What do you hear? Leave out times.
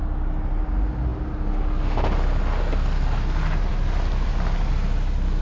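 A car running close by in the street.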